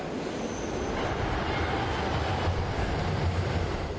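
New York City subway train running, a steady rumble that builds from about one and a half seconds in, with a brief high whine about half a second in.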